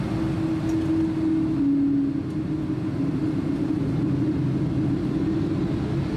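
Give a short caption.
Boeing 777's Pratt & Whitney engines spooling up to takeoff power over a loud, constant rumble.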